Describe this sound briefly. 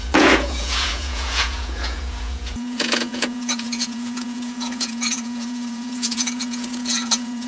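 Small scattered clinks and taps of an applicator against a glass jar and a wooden sledgehammer handle as boiled linseed oil is brushed on, over a steady hum.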